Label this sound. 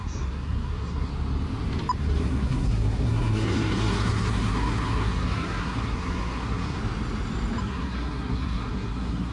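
bus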